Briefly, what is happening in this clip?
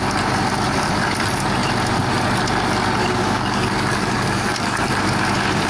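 Tractor engine running steadily under load while driving a heavy-duty 48-blade rotary tiller (rotavator) through soil.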